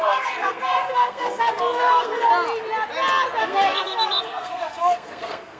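Several overlapping voices of sideline spectators and players talking and calling out at once.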